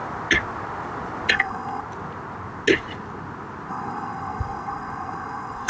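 A long pole striking at icicles along a cabin's eave: four faint, sharp cracks spaced one to three seconds apart, the last one the loudest.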